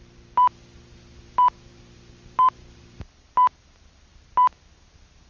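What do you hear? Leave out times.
Countdown beeps on a programme slate.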